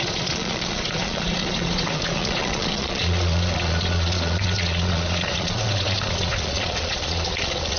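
Battered chicken pieces frying in hot oil in a pan: a steady sizzle with scattered crackles and pops. A low hum sits underneath and grows louder about three seconds in.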